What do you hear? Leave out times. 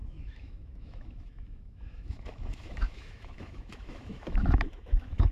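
Water splashing as a hooked kingfish thrashes at the side of a jet ski.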